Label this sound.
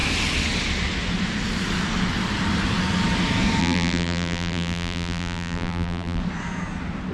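car tyres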